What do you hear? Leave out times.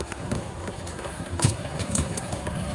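7mm-scale model train running past: a steady low rumble from the locomotive's running gear and the coach wheels, with irregular clicks as the wheels cross rail joints and pointwork.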